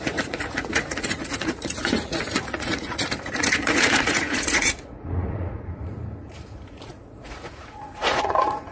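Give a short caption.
A homemade tracked robot's drive motors whirring and its track links clattering fast as it drives and climbs over wooden beams.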